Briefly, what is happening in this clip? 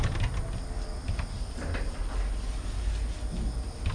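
Metal security grille door being handled and pulled.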